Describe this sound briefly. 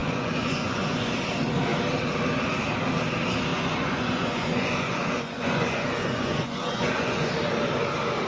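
Propane torches burning with a steady rushing flame noise as they heat a copper firebox and fire tubes for silver soldering.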